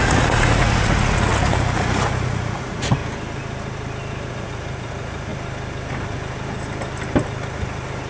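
Opel Mokka 4x4 engine running at low speed as the car creeps down a dirt slope under hill descent control, its tyres crunching on gravel and stones as it passes close. The sound fades out about two and a half seconds in, leaving a quieter background with a few scattered clicks.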